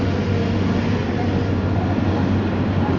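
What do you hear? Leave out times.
Steady diesel engine noise of heavy construction machinery: a loaded Mercedes-Benz tipper truck driving slowly over rough ground, with other site machines running, a deep even hum under it.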